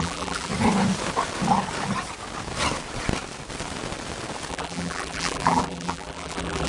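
Two American bulldogs play-fighting, with a string of short growls and snarls over the scuffling of their bodies on the grass.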